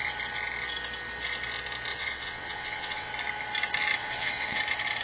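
Quantum ProDrive hard drive in a Macintosh LC II seeking busily as it reads the system and extensions at startup: a rapid, irregular chatter of the head actuator that starts about a third of half a second in, over a steady thin whine.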